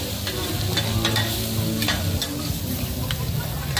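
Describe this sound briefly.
Street-stall stir-frying: a metal spatula scraping and clacking rapidly against a hot pan while the food sizzles, over a low steady hum.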